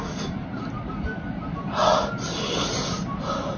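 A man breathing heavily while eating raw string beans with chilli sauce: blowing out through pursed lips, with a loud sharp breath about one and a half seconds in and a longer hissing breath after it.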